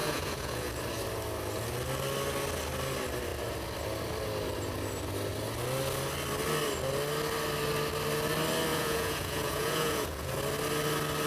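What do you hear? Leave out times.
Ski-Doo Summit snowmobile's two-stroke engine running under changing throttle while riding.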